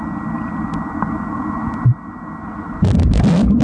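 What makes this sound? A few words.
water splash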